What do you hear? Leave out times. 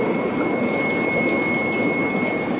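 Steady rushing noise of a water pump and running water, with a thin steady high whine over it.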